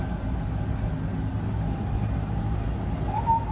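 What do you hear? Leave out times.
Running sound inside a JR 223 series 2000 motor car: the Toshiba IGBT VVVF inverter and traction motors whine, several tones rising slowly and steadily in pitch as the train accelerates, over a steady rumble of wheels on rail.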